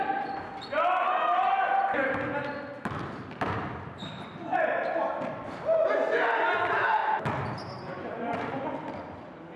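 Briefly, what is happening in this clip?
Live sound of an indoor basketball game: a basketball bouncing on the gym floor, with players' voices calling out, echoing in a large hall.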